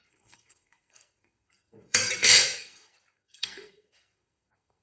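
A metal fork set down on a ceramic plate: two sharp clinks in quick succession about two seconds in, then a smaller knock a moment later.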